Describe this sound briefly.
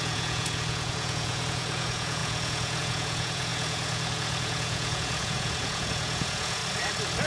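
A tracked excavator's diesel engine idling with a steady low hum.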